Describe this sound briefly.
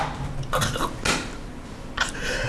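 A man gagging and coughing in a handful of short, sharp bursts.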